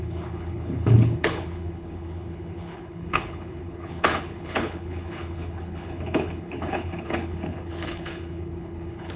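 A plastic CNY E900 embroidery machine is handled on a wooden bench and a long screwdriver is worked into a screw in its base. There are a few sharp knocks and clicks of plastic and metal, the loudest about a second in, then lighter ticks, over a steady low hum.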